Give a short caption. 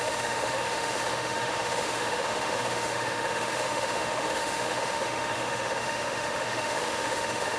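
8mm movie projector running: a steady motor whir with a fast, even clatter from the film transport.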